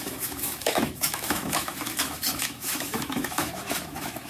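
Cardboard produce boxes being folded into shape by hand: a quick, irregular run of taps, creases and knocks as flaps are bent and pushed into place, with one sharper knock about a second in.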